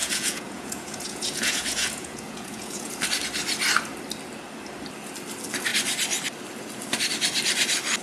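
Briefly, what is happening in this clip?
Kitchen knife slicing through Korean blood sausage (sundae) onto a cutting board.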